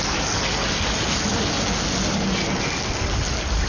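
Steady rushing noise of fast-flowing muddy floodwater in a concrete roadside drainage channel, with wind buffeting the microphone.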